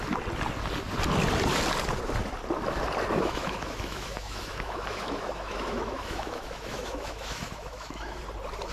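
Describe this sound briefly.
Shallow stream water running and rippling around a wading angler's legs, with wind rumbling on the microphone.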